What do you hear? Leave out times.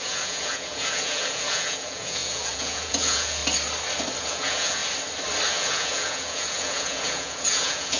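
Onion, tomato and ginger-garlic paste sizzling in mustard oil in a kadai over a high gas flame, stirred continuously with a wooden spatula that scrapes and knocks against the pan in many short clicks over the steady frying hiss.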